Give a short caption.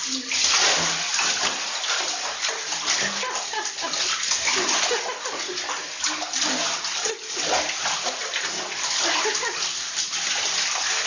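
Water in a bathtub: a steady rush of water with scattered splashes as a small dog moves about in the shallow water.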